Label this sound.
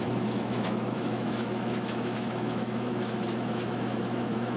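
corn harvester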